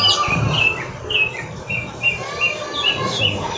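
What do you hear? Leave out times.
A small bird chirping.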